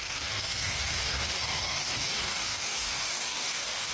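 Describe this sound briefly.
Small waterfall cascading down a rock face in thin strands at low flow: a steady hiss and rush of falling water.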